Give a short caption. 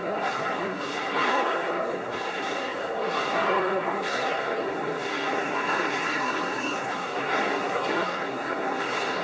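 Church bells pealing continuously, many strokes ringing over one another.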